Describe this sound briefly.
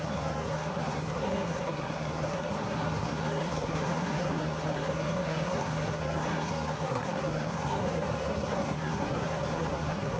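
Vintage tractor engine idling steadily.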